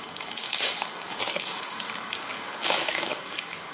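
Plastic shrink-wrap on a Blu-ray case crinkling and tearing as it is pulled open, in irregular crackles. There is a sharp snap just under a second in and a burst of crinkling around three seconds.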